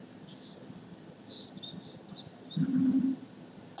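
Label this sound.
computer mouse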